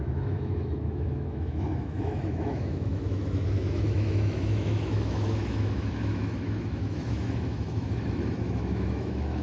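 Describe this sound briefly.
Dirt late model race cars' engines running on the track together, a steady low drone that swells and fades as the field passes.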